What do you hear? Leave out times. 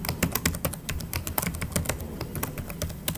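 Typing on a computer keyboard.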